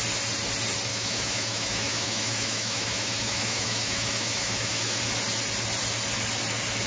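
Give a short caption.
Spray rig applying Andek Cocoon 111 coating.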